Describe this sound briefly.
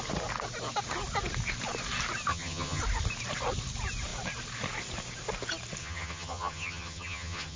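A flock of free-range chickens clucking and calling, many short overlapping calls throughout.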